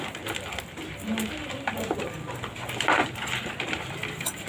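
Crab shell cracking and crunching as it is pulled apart by hand: small scattered clicks and crackles, with one sharper crack about three seconds in.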